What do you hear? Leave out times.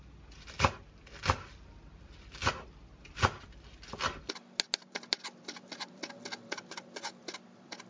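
A chef's knife chopping garlic chives on a wooden cutting board.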